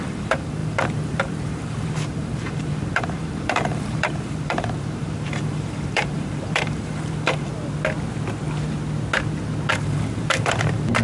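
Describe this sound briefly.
Large knife chopping bamboo poles.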